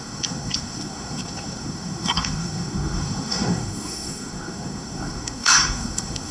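Small steel parts of a Zexel diesel injection pump clicking as a barrel holder is fitted into the pump housing by hand: a few light clicks, then one sharp, louder click near the end.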